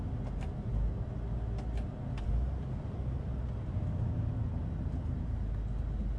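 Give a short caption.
Heavy truck heard from inside its cab while cruising loaded: a steady low engine drone and road rumble.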